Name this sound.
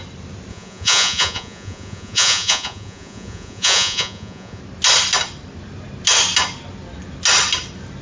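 mallet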